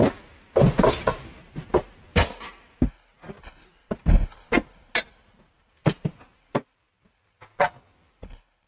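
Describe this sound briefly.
Irregular knocks and clicks of bicycle parts, tools and cardboard packaging being handled on a workbench.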